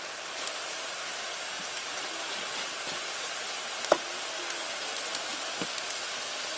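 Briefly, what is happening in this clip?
Chopped civet meat sizzling in a pot over a wood fire: a steady frying hiss, with scattered sharp clicks and crackles.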